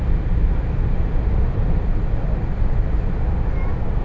Sioulin Township, Hualien County - Puyuma Express
Puyuma Express, Tze-Chiang Train, Interior of the train, North-Link Line, Binaural recordings, Zoom H4n+ Soundman OKM II